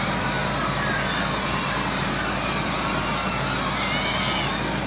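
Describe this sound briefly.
Steady, unchanging drone of a fire engine's motor and pump running to supply a charged hose line, with the hiss of the water stream spraying.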